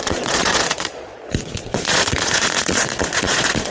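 Aerial fireworks bursting: a dense crackle of many sharp pops and bangs, with a short lull about a second in.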